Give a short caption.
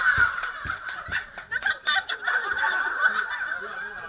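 People laughing together, with bits of speech mixed in.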